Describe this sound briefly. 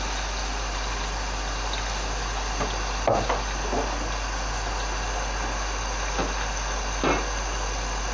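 Eggplant slices deep-frying in hot oil in a metal wok: a steady sizzling hiss, with a few sharp clicks of a wire-mesh skimmer against the wok.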